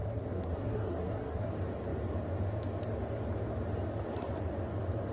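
A steady low rumble at an even level, with a few faint light ticks.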